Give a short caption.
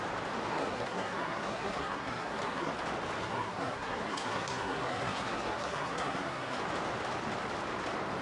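Steady rain heard from inside a garage: an even hiss with a few sharper drops standing out now and then.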